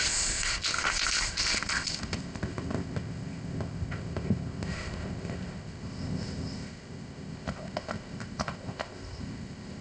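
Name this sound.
spray paint can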